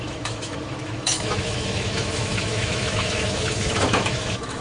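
Hot oil sizzling in a deep fryer as braised food fries, starting about one and a half seconds in and fading near the end. Steel tongs click against the metal bowl and fryer a second in and again near the end.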